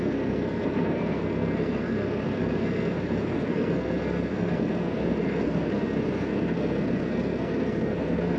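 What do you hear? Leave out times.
Diesel engine of a Bobcat 773 skid-steer loader running steadily, heard from inside the cab, now that its fuel pickup problem has been fixed.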